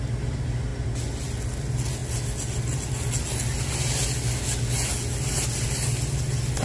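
Large plastic bags rustling and crinkling as they are handled, starting about a second in, over a steady low machine hum.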